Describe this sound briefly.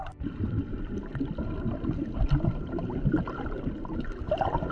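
Water heard through a camera held underwater: a steady muffled gurgling and swishing with small knocks now and then.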